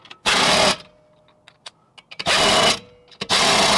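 Cordless impact wrench running lug nuts down onto the wheel studs in three short bursts of about half a second each, with faint clicks of the socket between bursts.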